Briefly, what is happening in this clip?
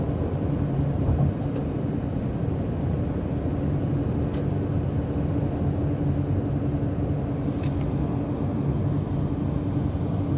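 Steady road and engine noise heard inside a moving car's cabin: a low rumble with a constant hum.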